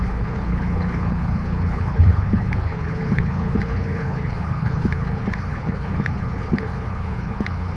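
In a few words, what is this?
air compressor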